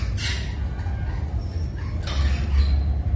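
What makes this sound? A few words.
parrot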